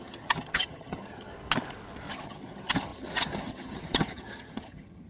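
A handful of sharp knocks and clacks at irregular intervals over a steady background noise.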